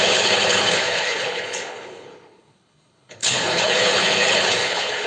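Metal lathe (Weisan CJM360) spindle and gear train starting up suddenly and running steadily, then switched off and coasting down, its sound fading over about two seconds. This happens twice. The slow run-down is the fault being shown: the spindle has no braking and keeps turning, and keeps feeding the carriage, for several revolutions after switch-off.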